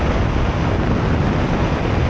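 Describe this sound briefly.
Steady wind rush buffeting a helmet-mounted microphone on a motorcycle riding at speed, loudest at the low end and covering the bike's engine.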